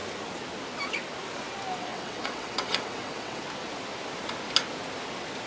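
Budgerigars giving a few short, soft chirps and sharp clicks, scattered and sparse over faint hiss; the sharpest click comes near the end.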